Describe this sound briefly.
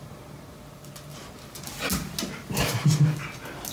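Huskies playing with a cat, one dog whimpering softly.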